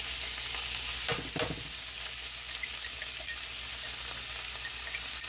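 Onions and cold meat sauce sizzling steadily in a nonstick frying pan, with a few sharp clinks and scrapes of a spoon scooping the sauce from a glass jar into the pan.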